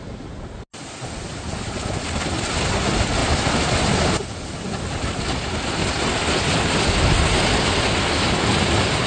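Small waterfall pouring down a rock face onto boulders: a steady, dense rush of falling water that comes in suddenly about half a second in and grows louder, with an abrupt drop near the middle before it builds again.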